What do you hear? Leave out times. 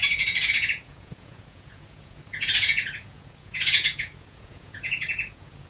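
African grey parrot barking angrily: four short, gritty calls.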